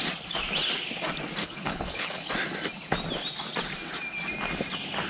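Footsteps crunching on dry leaves and twigs along a forest trail, irregular and faint. A steady high insect drone continues throughout, with a few brief bird chirps.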